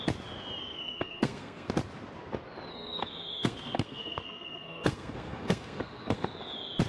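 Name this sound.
fireworks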